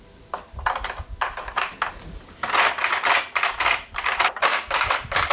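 Clicking and clacking of plastic parts on a Tomy Astro Shooter tabletop pinball game being handled: a few scattered clicks at first, then a quick run of sharp clicks for the last three seconds or so.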